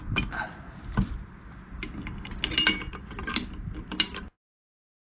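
Scattered light metal clicks and clinks of steel brackets and fittings being handled and fitted onto a Kubota BX1500's hydraulic steering cylinder, some with a short metallic ring. The sound cuts off abruptly near the end.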